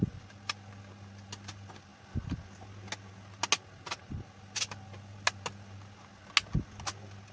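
Plastic clicks and knocks from a white Tenda F3 router as it is handled and its hinged antennas are swung into place: scattered sharp clicks with a few dull knocks on the bench. A steady low electrical hum runs underneath.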